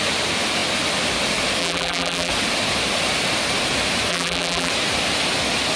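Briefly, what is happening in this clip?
Steady rushing wind noise buffeting the microphone, with a fluttering low rumble underneath, as on a moving motorbike.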